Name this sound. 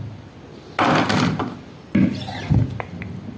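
wooden spoon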